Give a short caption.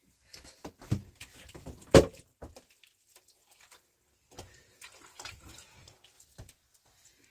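Scattered sharp knocks and clicks at irregular intervals.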